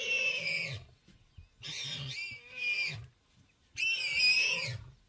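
Warthog squealing in distress, trapped in its burrow by a lion: four loud, high-pitched squeals with wavering pitch, the last and loudest about four seconds in.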